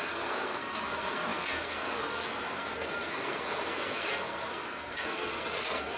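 Loaded covered hopper cars of a long grain train rolling past, a steady rumble broken by sharp wheel clacks at irregular intervals, the loudest about five seconds in.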